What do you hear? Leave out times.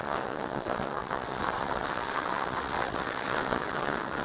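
Strong sea wind buffeting the microphone: a loud, continuous rush that swells and eases with the gusts.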